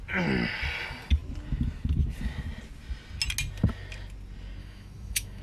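Metal hand tools clinking and knocking against a shock absorber's lower mount bolt, in sharp separate clicks. Under them runs a low rumble from the bass of a passing car's really loud sound system.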